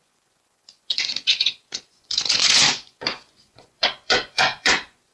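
A tarot deck being shuffled by hand: scattered rustles of cards sliding against each other about a second in, a longer dense burst of rustling midway, then four sharp card snaps near the end.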